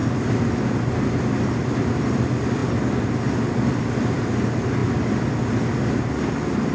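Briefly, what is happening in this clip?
A large truck engine running steadily with a deep, constant drone.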